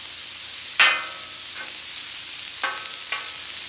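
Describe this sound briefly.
Metal spatula chopping and clanking against a steel flat-top griddle while thinly sliced steak sizzles.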